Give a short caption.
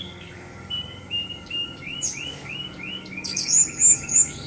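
Orange-headed thrush singing.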